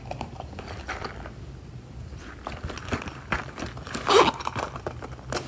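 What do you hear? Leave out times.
Hands handling and squeezing silicone coin purses.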